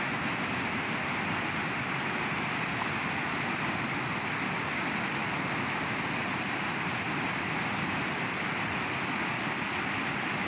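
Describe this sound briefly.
Fast, rocky mountain river rushing in white water: a steady, unbroken wash of noise.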